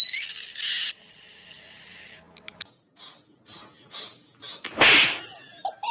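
A loud, high-pitched whistle-like tone lasting about two and a half seconds; it drops in pitch at the start, holds steady, then cuts off. Faint scattered ticks follow, and a short, loud burst of noise comes about four and a half seconds in.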